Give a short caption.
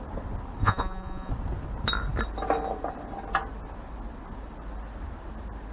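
Light metallic clinks of a small metal paint tin and brush as the frame of a sack barrow is painted.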